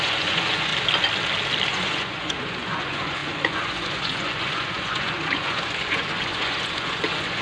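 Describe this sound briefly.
Slices of lemongrass-and-garlic-marinated pork loin sizzling steadily in hot oil in a nonstick frying pan.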